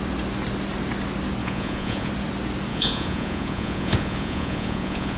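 A metal spoon clinking against a stainless-steel plate as cubes of gor papri are prised out: a few faint ticks, one sharp clink about two and a half seconds in and a lighter one a second later.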